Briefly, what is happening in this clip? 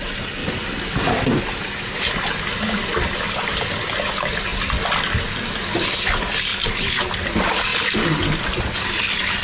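Kitchen tap water running into a plastic basin in a stainless steel sink, a steady rush, with several short knocks and clatters as things are handled in the sink.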